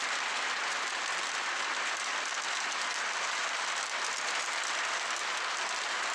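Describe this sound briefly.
O-gauge model train cars rolling past on the track.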